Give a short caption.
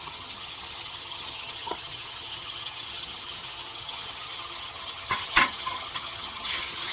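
Raw chicken pieces sizzling in hot oil and masala paste in a frying pan as they are stirred in with a wooden spatula.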